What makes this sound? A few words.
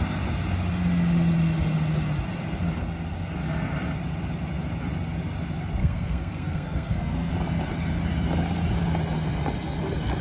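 truck engine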